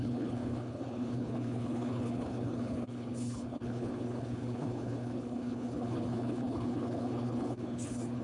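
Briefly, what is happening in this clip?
Wood lathe running steadily with a low motor hum as it spins a pen mandrel. Four short hisses of an aerosol CA glue activator spray come at intervals.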